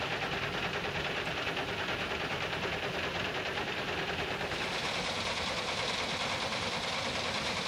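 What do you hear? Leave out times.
Small electric motors running a miniature conveyor belt and vibrating sieve, with a steady dense rattle of pebbles and sand shaking over the mesh. The mix of the noise shifts several times.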